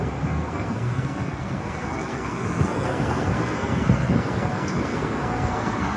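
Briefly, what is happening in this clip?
Street traffic noise as a trolleybus pulls in to the stop at low speed, with a steady low hum under the road noise.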